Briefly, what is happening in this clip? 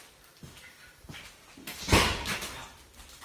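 Footsteps and scattered knocks inside an empty train carriage.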